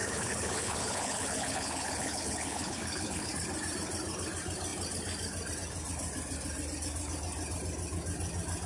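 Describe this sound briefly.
1990 Ford F-150's engine idling steadily.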